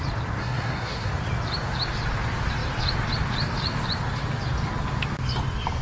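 Rural outdoor ambience: a small bird chirping in quick runs of short high notes over a steady low rumble.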